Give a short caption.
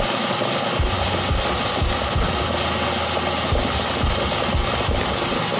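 KitchenAid Artisan stand mixer running steadily with a high whine, its flat beater churning thick cake batter in a metal bowl as eggs are beaten in.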